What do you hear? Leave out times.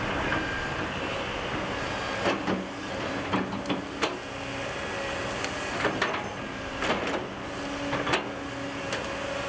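Heavy tracked earthmoving machinery working: diesel engines running steadily, with frequent sharp metallic clanks and knocks scattered throughout.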